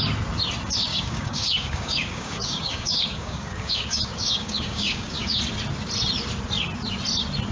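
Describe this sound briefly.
A small bird chirping over and over.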